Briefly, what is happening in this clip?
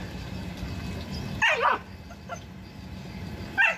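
German Shepherd puppies barking and yipping, each short call dropping in pitch.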